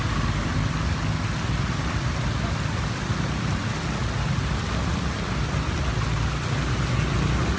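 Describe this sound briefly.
Muddy floodwater running over rocks and flash-flood debris: a steady rushing noise with a low rumble underneath.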